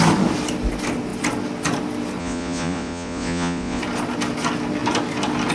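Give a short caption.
Handling noise as an aerosol can is strapped into a pole sprayer's holder with hooks attached.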